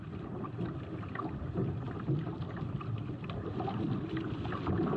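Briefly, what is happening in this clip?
Wind buffeting the microphone and water rushing along the hulls of a Hobie 18 catamaran under sail.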